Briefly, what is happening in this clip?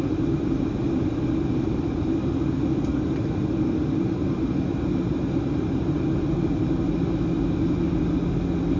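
Cabin noise of a Boeing 737-700 on approach, heard from a seat by the wing: the steady drone of its CFM56-7B engines and airflow.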